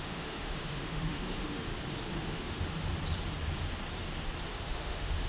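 Outdoor ambience: a steady high-pitched insect drone over a low rumble, with a few faint high ticks near the end.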